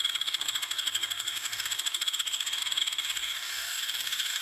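Ozito 18V cordless circular saw running free with no cut, a steady high whine with a fast rattle in it. It sounds a bit noisy, which the seller, unsure, suspects is a bad bearing.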